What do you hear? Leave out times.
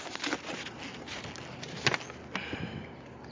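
Large cardboard boxes being handled and shifted: cardboard scraping and rustling, with a few sharp knocks.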